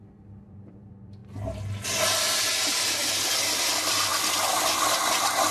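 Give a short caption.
Toilet flushing: a thump as the flush starts.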